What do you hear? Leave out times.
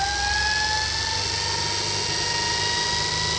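Separately excited (SepEx) starter-generator DC motor spinning up on a motor controller's slow ramp.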